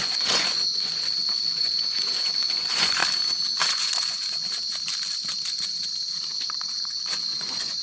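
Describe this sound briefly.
A steady high-pitched drone of insects in the forest, with irregular crunching and rustling of dry leaf litter underfoot and under hand.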